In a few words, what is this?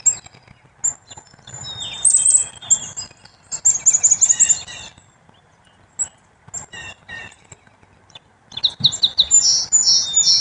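songbird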